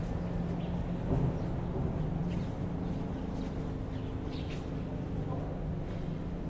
BG SaSc Multiple Cars Passing Cobble Stone Car Passes Birds
Multiple Cars Passing Cobble Stone Street Car Passes Birds
Birds, Car, Cars, City, Multiple, Passing, Stone, Street